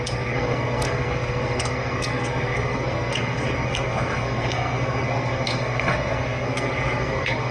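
Close-up eating sounds from chewing sauce-covered chicken: scattered soft clicks and lip smacks at uneven intervals, over a steady low room hum.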